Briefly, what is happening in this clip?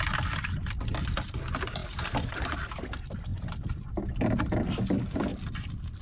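Wind buffeting the microphone.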